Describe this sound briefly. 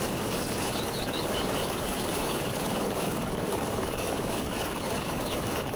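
Light helicopter's turbine and rotor noise, a loud steady roar as it lifts off the pad into a low hover.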